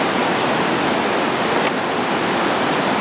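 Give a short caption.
Class 3 whitewater rapids rushing steadily: a loud, even rush of churning water.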